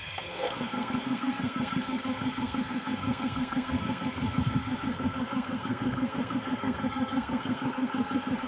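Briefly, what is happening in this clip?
Compressed air hissing out of an air compressor's outlet valve as the tank is bled down.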